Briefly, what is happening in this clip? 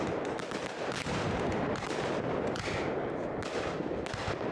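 Aerial fireworks going off in quick succession.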